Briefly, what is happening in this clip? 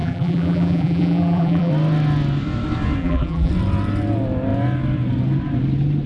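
Toyota Land Cruiser's engine pulling hard under load as it drives up sand dunes, its pitch rising and falling several times with the throttle and load.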